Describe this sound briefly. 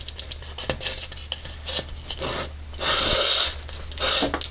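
Leather lace being drawn through a hole in a dried gourd's rim with a lacing needle: dry rubbing and scratching with small clicks.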